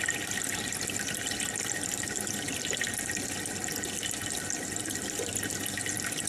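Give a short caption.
Aquarium water bubbling and trickling steadily: a stream of air bubbles rising through the tank and the water stirred by the filter pump, a dense fine crackle without pauses.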